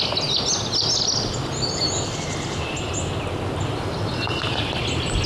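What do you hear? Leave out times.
Small birds singing and chirping, many short high calls overlapping, over a low steady background rumble.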